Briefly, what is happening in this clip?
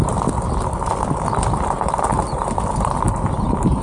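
Bicycle tyres crunching and rattling over a gravel road, mixed with wind rumbling on a helmet-mounted camera's microphone.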